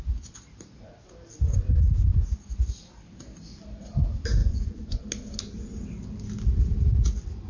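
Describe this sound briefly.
Light scattered clicks and scraping from an old gasket being picked and scraped off a metal brake master cylinder lid by hand, with several dull bumps of handling in between.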